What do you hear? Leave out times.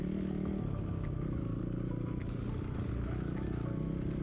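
Enduro dirt bike engine running as it rides a rough trail, with occasional sharp knocks and clatter.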